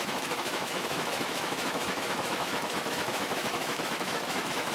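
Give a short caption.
Chocolate-coated cereal pieces rattling and crackling inside a sealed plastic bag as it is shaken hard and fast with powdered sugar and sprinkles.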